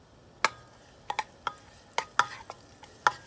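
A wooden spatula knocking and scraping against a wok while stirring minced garlic in hot oil: about ten sharp taps with a short metallic ring, starting about half a second in, over a faint sizzle.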